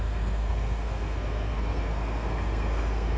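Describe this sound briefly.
Diesel locomotive hauling a gravel train slowly toward the listener.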